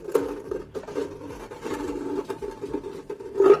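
Scrapes and clicks of a battery box and its cables being handled and shifted into place, with a sharp knock near the end.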